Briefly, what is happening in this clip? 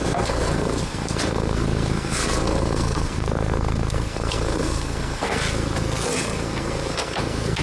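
Scattered sharp clicks and taps of a hex key, screws and plastic suspension parts being fitted to a wooden scale-model truck chassis, over a steady low rumble.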